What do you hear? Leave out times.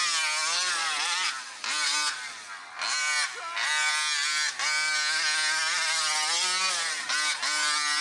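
TMR Performance 49cc two-stroke engine with its expansion pipe, in a Primal RC Raminator large-scale RC monster truck, revving up and falling back again and again as the throttle is worked.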